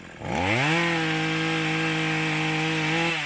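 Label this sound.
chainsaw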